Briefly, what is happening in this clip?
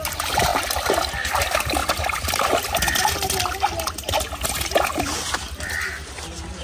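A hooked fish thrashing at the water surface, splashing irregularly.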